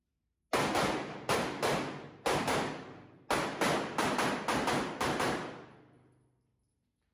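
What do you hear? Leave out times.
Handgun shots fired in fast strings.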